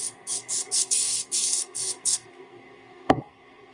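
Cooking-oil spray can misting oil into an empty skillet in a quick series of about six short hissing sprays, one of them longer. A single sharp knock follows as the can is set down on the countertop.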